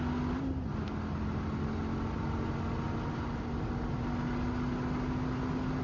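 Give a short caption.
A Dodge Viper's V10 engine runs hard through a track lap. Its note climbs under acceleration and steps down at gear changes and lifts.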